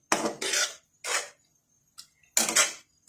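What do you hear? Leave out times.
A spatula scraping and knocking against a metal karahi as chicken in sauce is stirred: a few faint strokes early on.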